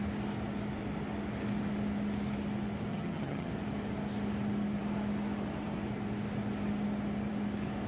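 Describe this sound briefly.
Steady hum inside an MTR M-Train standing at a station platform.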